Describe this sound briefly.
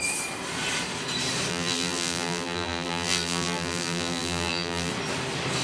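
A train rolling past on the line, with a steady rumble of wheels on rail.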